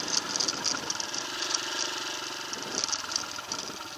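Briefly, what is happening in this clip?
Off-road motorcycle engine running steadily while riding, with a constant hiss of wind and ground noise over it.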